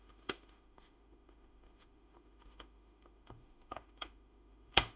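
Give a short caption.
Apple Time Capsule end cap being pressed back onto its case by hand: a few sharp clicks and knocks of plastic.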